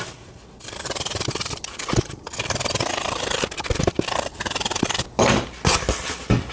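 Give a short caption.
Utility knife carving thin strips off a styrofoam (expanded polystyrene) lid: repeated rough scraping and squeaking strokes of the blade through the foam. Foam pieces rub together and knock lightly on the wooden bench.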